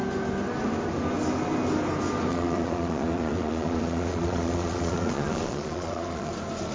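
Double-decker bus on the move, heard from inside the upper deck: a steady engine drone with the whir of its radiator cooling fan, the tones drifting slightly in pitch as the bus's speed changes.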